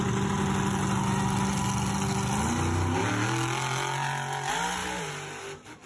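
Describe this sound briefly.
A vehicle engine running steadily.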